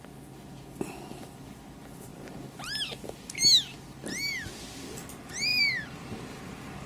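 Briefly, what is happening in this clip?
Newborn ginger kitten mewing: about five short, high-pitched cries, each rising and falling in pitch.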